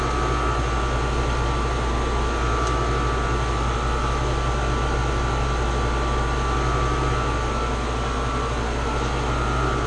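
Steady hum and whir of a room air conditioner running, with a low drone and a faint constant tone.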